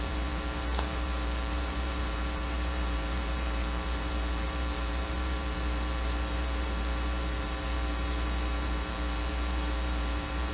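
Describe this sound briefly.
Steady electrical mains hum, with four faint short clicks spread through it.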